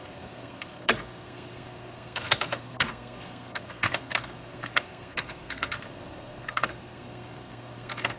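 Typing on a computer keyboard: short clusters of keystrokes with pauses between, as short commands are typed in.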